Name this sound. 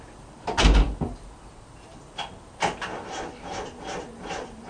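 scraping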